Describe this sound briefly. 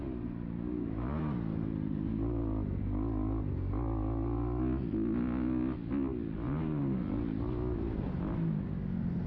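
Motocross bike engine heard up close from the rider's position, revving up and dropping back again and again as the rider accelerates, shifts and backs off around the dirt track.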